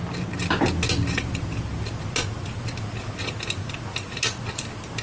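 Lock pick working the pin stack of a six-pin lock cylinder under tension: about five small, sharp metallic clicks spaced unevenly, the sounds of pins being lifted and setting at the shear line, with one pin giving counter-rotation, typical of a spool security pin.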